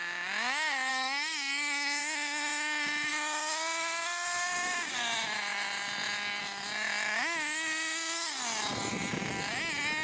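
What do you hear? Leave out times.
Nitro RC buggy's small two-stroke glow engine being warmed up while driven, revving up and down over and over in a high buzz.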